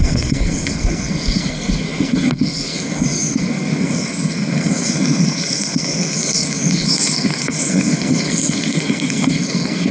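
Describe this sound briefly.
Wild birds singing in repeated high chirping phrases over a steady rush of river water.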